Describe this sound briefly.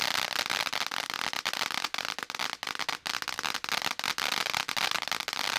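Crushing Candy ground fountain firework burning, a steady hiss of spraying sparks packed with dense crackling.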